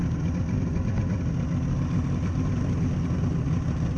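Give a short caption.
Outboard motor running steadily at low trolling speed, pushing a small fishing boat.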